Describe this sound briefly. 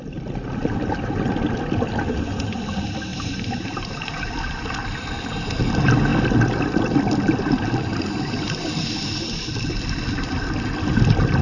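Scuba diver's breathing heard underwater.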